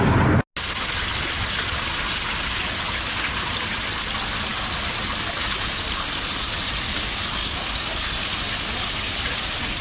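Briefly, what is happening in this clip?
Steady hiss of water trickling down an artificial rock waterfall into a pool.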